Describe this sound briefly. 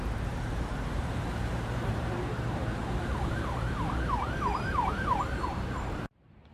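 A siren yelping.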